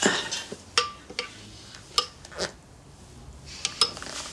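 A metal spoon clinking and tapping against a ceramic bowl: several short, light clinks a second or so apart, a couple of them ringing briefly.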